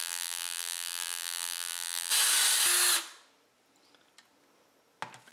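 Electric drill spinning a buffing pad against a plastic tail light lens, a loud steady whirr that cuts off suddenly about three seconds in. A few light knocks follow near the end.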